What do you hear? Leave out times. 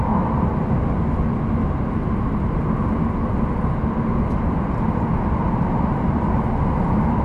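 Cabin running noise of an electric rapid train at speed: a steady rumble of wheels on rail.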